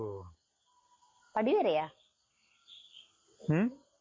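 Crickets giving a steady, faint, high-pitched trill at night, between short bursts of a person's voice.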